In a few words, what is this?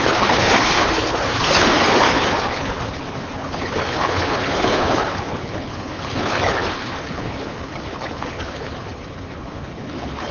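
ocean waves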